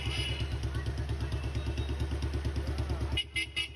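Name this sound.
vehicle engine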